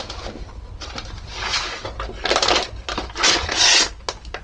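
Plastic packets and the cardboard box of a Popin' Cookin' candy kit rustling and crinkling as the box is opened and the packets are pulled out and handled. The sound comes in several short, irregular bursts, the loudest about three and a half to four seconds in.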